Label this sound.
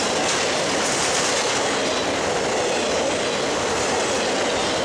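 freight train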